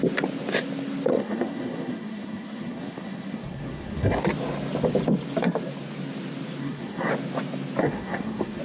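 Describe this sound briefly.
Bass boat's bow-mounted electric trolling motor humming steadily.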